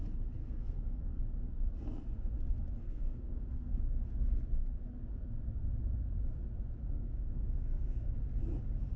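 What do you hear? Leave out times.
Steady low rumble of road and engine noise inside a Ram pickup's cab while driving, with a few light knocks.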